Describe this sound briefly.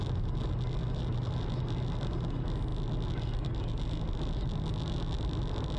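Steady road and engine noise of a moving car heard from inside the cabin, as a dashcam's microphone picks it up, with a thin steady high tone over the low rumble.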